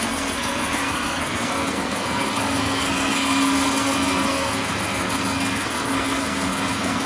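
Farm harvesting machinery's engine running steadily at a distance, with a fast, even high-pitched ticking over it.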